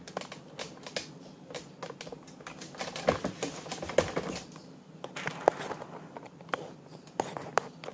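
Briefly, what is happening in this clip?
Irregular light clicks and taps, handling noise.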